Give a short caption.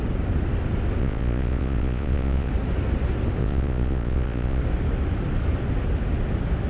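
Steady wind buffeting the microphone over the running engine and tyre noise of a BMW R1200RS boxer-twin motorcycle cruising at constant speed on a chip-seal road.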